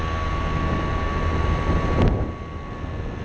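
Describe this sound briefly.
Engine of a foot-launched powered hang glider running steadily in flight, driving a pusher propeller, with air rushing over the camera.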